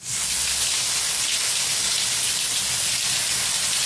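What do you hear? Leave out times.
Shower water spraying steadily from a handheld shower head, coming in quickly after a brief silence.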